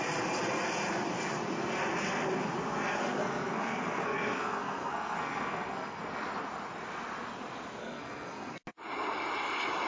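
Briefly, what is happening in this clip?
Jet engines at takeoff power on a climbing-out Frontier Airbus A320 (CFM56 engines), a steady loud jet roar passing overhead.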